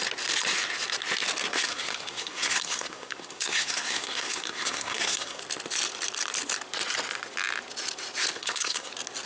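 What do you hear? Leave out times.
A sheet of origami paper crinkling and rustling as hands fold and crease it, in irregular crackles.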